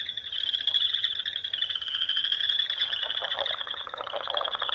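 A faint chorus of frogs calling in steady, rapid pulsed trills, with a lower pulsed trill joining about three seconds in.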